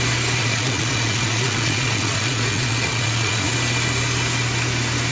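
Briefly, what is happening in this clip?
Vertical bandsaw running steadily with a constant hum while its blade cuts through a book.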